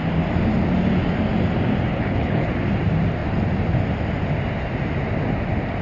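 Wind buffeting the microphone: a steady low rumble, with a faint hum underneath that fades about halfway through.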